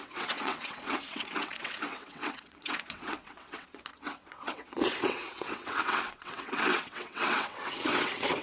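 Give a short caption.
Two people chewing mouthfuls of Oreo O's chocolate cereal in milk close to the microphone: rapid, continuous crunching, the cereal lightly soaked and still crisp.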